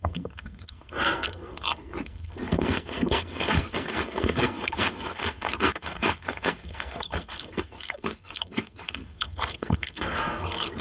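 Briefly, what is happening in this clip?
Close-miked chewing of matcha desserts eaten by the spoonful: a dense run of wet mouth clicks, smacks and crunches, with a few short pauses between mouthfuls.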